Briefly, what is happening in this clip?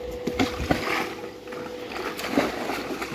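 A large dog making breathing and snuffling sounds.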